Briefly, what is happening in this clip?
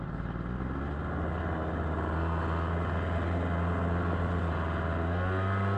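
Engine of a moving road vehicle running with road and wind noise.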